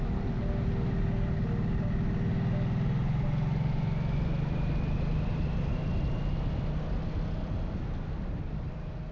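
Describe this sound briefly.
2023 Harley-Davidson Nightster Special's 975 cc liquid-cooled V-twin running on the road, with wind and road rush.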